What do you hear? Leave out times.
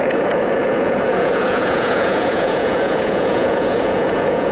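Steady wind and road noise from riding along a highway shoulder.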